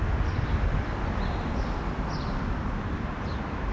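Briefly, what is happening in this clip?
Outdoor ambience: a steady low rumble of wind and traffic, with small birds chirping in short high calls again and again.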